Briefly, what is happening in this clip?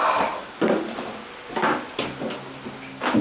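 Movement and handling noise as someone walks with a handheld camera.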